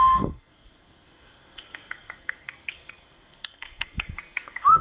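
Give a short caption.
Cockatiel whistling: a short rising whistled phrase repeated several times, one longer phrase climbing in steps, with soft raspy, clicking chatter between the whistles.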